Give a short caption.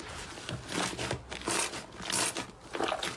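Hands squishing and kneading fluffy slime.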